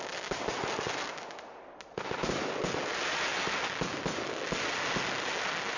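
Norma Nico 'Power Unit' firework firing a string of aerial bursts: sharp shots and dense crackling stars. The crackle thins briefly about one and a half seconds in, then comes back thick and loud before fading near the end.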